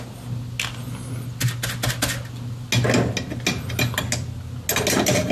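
Small hand tools clicking and clattering as they are handled on a workbench, in irregular groups that are busiest near the end. A low steady hum runs underneath.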